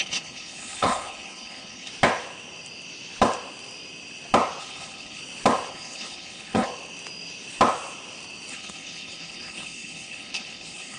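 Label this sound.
wood knock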